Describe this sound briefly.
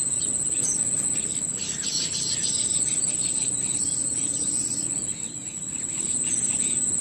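Steady, unbroken high-pitched trill of insects, like crickets.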